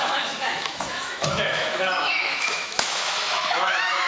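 A dull thump about one and a half seconds in, then one sharp crack near the end, like a balloon bursting inside a wrestler's balloon-stuffed long johns, over people talking.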